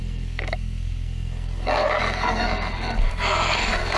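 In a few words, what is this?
scraping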